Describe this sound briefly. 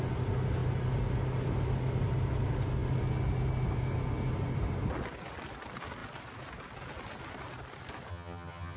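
Honda 250 hp V6 four-stroke outboard running under way at cruising speed with a steady drone.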